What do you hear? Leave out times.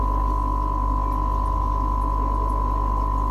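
A steady, unchanging high tone with a low hum beneath it.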